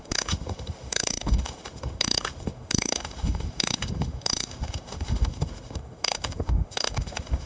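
Rigid foam insulation being cut, pried and scraped off the concrete face of an insulated concrete form wall by hand: irregular scraping and crunching strokes.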